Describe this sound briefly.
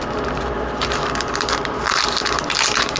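Foil baseball-card pack wrapper being torn open and crinkled by hand.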